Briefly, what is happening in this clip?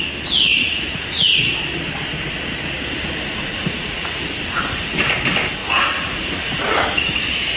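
Birds calling at a scarlet macaw clay lick.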